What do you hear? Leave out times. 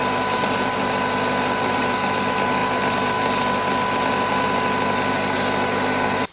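Nespresso coffee machine brewing, giving a loud steady mechanical hum with a high steady whine.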